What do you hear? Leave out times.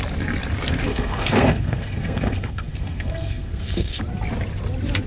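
Small wooden boat on a calm river: a steady low rumble of water and wind, with a few sharp knocks of wood and gear on the hull.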